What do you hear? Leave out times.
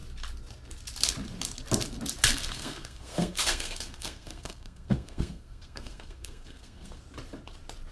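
Hockey card pack wrappers being torn open and crinkled, with cards handled and set down on a glass tabletop.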